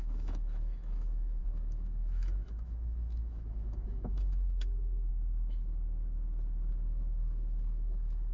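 Road and engine noise inside a moving car: a steady low rumble, with a few light clicks here and there.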